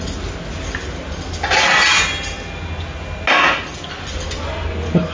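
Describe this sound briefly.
Kitchen utensils and dishes clattering off to the side.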